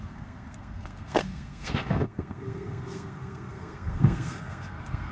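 A few short knocks over a low outdoor rumble of wind on the microphone, with a faint steady hum in the middle.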